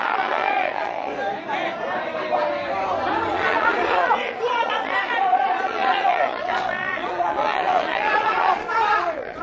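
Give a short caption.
Ringside crowd of spectators chattering, many voices overlapping at once without a break.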